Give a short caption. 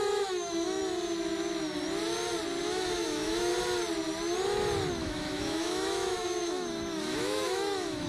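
Brushless motors and propellers of an FPV racing quadcopter, heard from its onboard camera, whining in several close pitches that constantly rise and fall as the throttle changes in fast, low flight.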